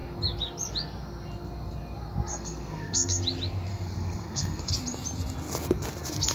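Short, high-pitched chirps from a small animal, each a quick downward slide, coming in little groups of two to four throughout. A few sharp clicks sound near the end.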